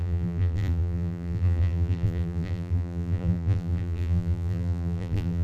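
Scattered light clicks and taps of plastic parts being handled inside the open shell of an Adventure Force Desperado foam-dart blaster, its revolving cylinder being worked into place, over a steady low hum.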